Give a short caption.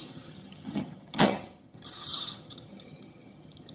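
Air fryer being loaded and shut: sausage pieces tipped into its metal basket, the basket pushed home into the fryer and the timer dial turned, giving a series of clattering knocks and clicks.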